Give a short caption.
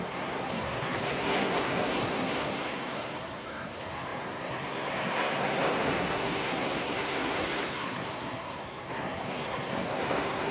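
Ocean surf breaking on a sandy beach.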